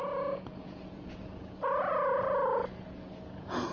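Siamese cat growling, a short low growl and then a longer one, held at one pitch with a pulsing rasp, followed by a brief noisy burst near the end. An angry, possessive growl from a cat guarding a toy it won't give up.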